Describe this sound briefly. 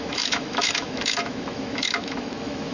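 Socket ratchet wrenches clicking in quick runs of ratcheting strokes as bolts on a garden tractor's frame are turned, with a steady low hum underneath.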